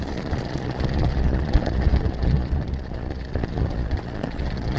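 Outdoor wind buffeting the microphone in irregular low rumbling gusts, over a steady rustling hiss with fine ticks.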